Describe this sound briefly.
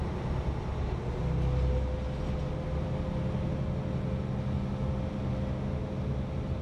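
Diesel railcar running under power, heard from inside the cabin: a steady engine drone with a held whine.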